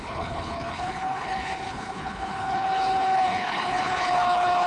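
Pro Boat Impulse 31 V-hull RC speed boat running at speed on 4S, its electric brushless motor giving a steady high-pitched whine. The pitch steps up about half a second in, and the whine grows louder near the end.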